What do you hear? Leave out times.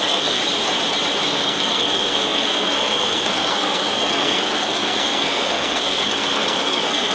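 Pilfer-proof cap making machinery running.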